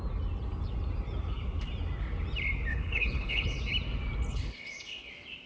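Small birds chirping in repeated short, arching notes over a low rumble on the microphone; the rumble cuts off abruptly about four and a half seconds in while the chirping goes on.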